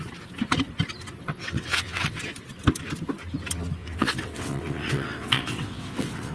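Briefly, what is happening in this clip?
Two large C-clamps being cranked down on a leaf spring pack, their screw handles turning with a stream of irregular small clicks and metallic taps as the leaves are squeezed together to seat an add-a-leaf.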